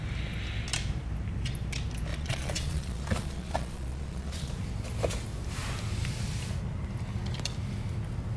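A dog eating dry kibble from a ceramic bowl: irregular crunching, with kibble clicking against the bowl.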